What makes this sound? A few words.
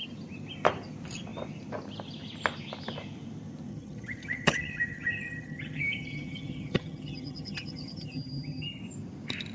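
toy motor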